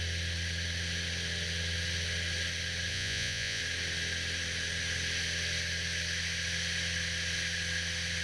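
Aviat Husky light aircraft's piston engine and propeller droning steadily in cruise flight, a deep even hum with steady wind rush over the airframe.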